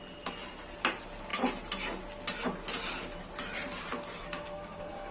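A spatula stirring curry in a frying pan, scraping the pan and knocking against it with irregular clicks, about eight in all.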